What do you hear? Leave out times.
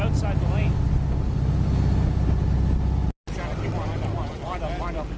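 Sportfishing boat running fast: a steady engine drone with the rush of its wake and wind buffeting the microphone.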